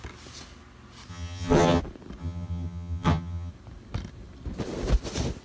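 A plastic DVD case being handled: a loud knock a little under two seconds in, a sharp click about a second and a half later, then a few short handling noises.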